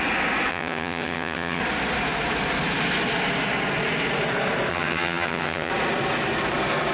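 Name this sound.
jet engine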